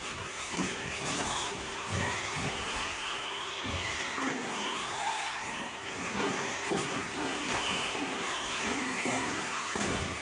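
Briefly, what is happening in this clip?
Electric 1/10-scale RC off-road buggies, brushless motors whining up and down in pitch with the throttle, and many short knocks from the cars landing and bouncing on the track.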